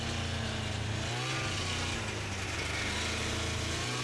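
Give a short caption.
Snowmobile engine running under way.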